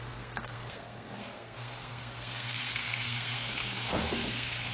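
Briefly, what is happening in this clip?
Bacon frying in a pan.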